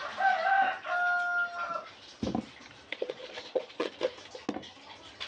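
A rooster crows once: a few broken notes, then one long held note, ending about two seconds in. Afterwards comes a knock, then a run of light clicks and taps from kitchenware being handled.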